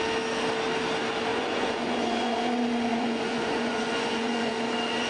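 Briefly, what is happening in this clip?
Jet engines of a taxiing Airbus A321 airliner running at low taxi power: a steady whine with one strong held tone over a constant rushing noise.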